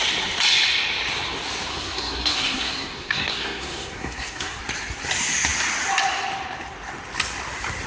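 Ice hockey play: skates scraping and carving on the ice, with a few sharp clacks of sticks striking the puck.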